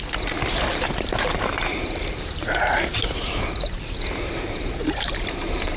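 Water splashing and sloshing at the bank as a released carp is worked out of a landing net, with a few sharp splashes or knocks, the sharpest about a second in. A steady high chirring of insects runs underneath.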